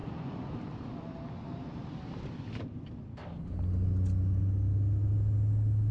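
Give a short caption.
Duramax 6.6L V8 turbodiesel pickup truck running with a steady drone.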